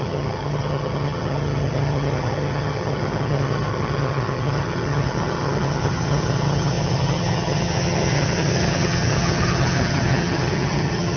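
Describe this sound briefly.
SM30 diesel shunting locomotive's engine running as it approaches and passes, pulling vintage passenger coaches; it grows steadily louder.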